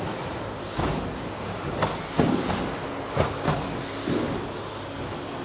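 Electric 1/10-scale RC off-road trucks with modified brushless motors racing: motor whine sweeping up and down in pitch, over a steady running noise. Several sharp knocks and clatters from the trucks hitting the track are spread through it.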